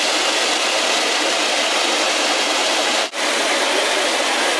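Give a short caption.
Bulk liquid nitrogen tank venting.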